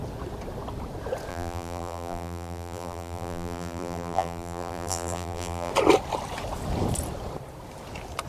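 Wind on the microphone and water lapping against a kayak hull on choppy water, with a few short clicks and knocks from handling a fish, lure and rod, mostly between about four and six seconds in.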